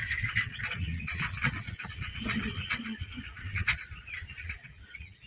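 Insects in the fields chirring in a steady high-pitched drone, over a low rumble and knocks from riding a bicycle along a paved lane.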